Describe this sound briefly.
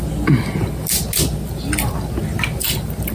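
Snow crab leg shells cracked and snapped apart by hand, giving a handful of sharp clicks spread through, with close-up chewing between them.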